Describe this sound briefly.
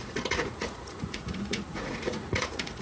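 Small spatula spreading thick cookie dough into a small pan.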